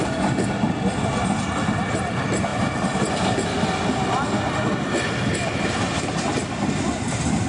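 Pakistan Railways passenger coaches rolling past close by, a steady loud rumble of wheels on the track with frequent small clacks.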